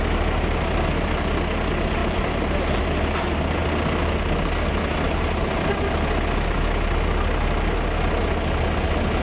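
Steady, loud low rumble of heavy vehicle engines running, with a continuous wash of noise.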